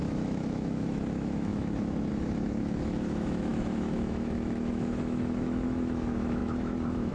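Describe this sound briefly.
Briggs & Stratton LO206 single-cylinder four-stroke kart engine running hard at racing speed. Its revs drop briefly and climb back several times, as the kart lifts for corners and accelerates out.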